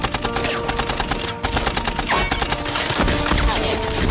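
Rapid automatic gunfire, shots following one another in long, dense bursts.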